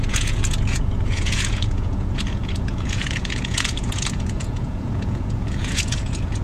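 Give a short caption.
Paper burger wrapper crinkling in the hands, with bites and chewing of a burger.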